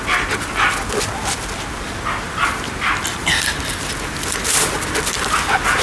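A dog panting, short breaths about twice a second.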